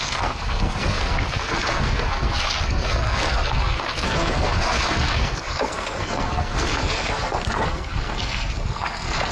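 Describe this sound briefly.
Wind buffeting the microphone over the rush of water along a kayak's hull, with the splashes of paddle strokes.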